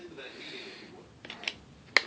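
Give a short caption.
Handling of a TV remote's plastic battery compartment and batteries.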